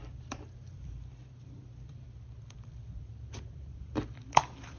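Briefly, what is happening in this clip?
Hands squishing and pressing thick slime, making scattered sharp pops and clicks.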